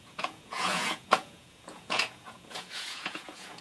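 Rotary paper trimmer's blade carriage sliding down its rail and cutting through cardstock, a series of short rasping scrapes with a sharp click about one and a half seconds in.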